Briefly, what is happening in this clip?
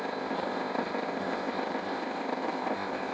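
Small two-stroke petrol engine of a DIY RC helicopter running steadily while the model stays on the ground.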